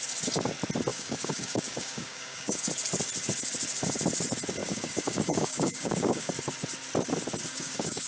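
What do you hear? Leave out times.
A hand rubbing across the steel axe head clamped in a bench vise.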